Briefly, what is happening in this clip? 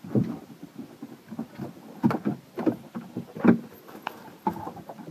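A dog searching a stacked firewood pile: irregular knocks, scrapes and rustles as it noses and steps among the wooden logs.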